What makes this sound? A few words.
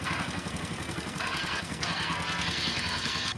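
motorcycle engine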